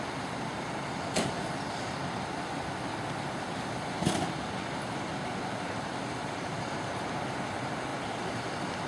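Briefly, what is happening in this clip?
Fire pumper's diesel engine idling amid city traffic noise, with a few sharp thumps.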